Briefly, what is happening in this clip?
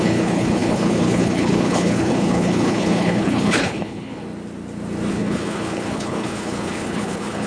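NJ Transit Arrow III electric multiple unit humming steadily at the platform before departure, with several low tones from its onboard electrical equipment.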